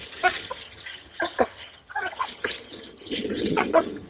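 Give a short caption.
Small flock of chickens clucking and giving short repeated calls while scratching and pecking through wood shavings.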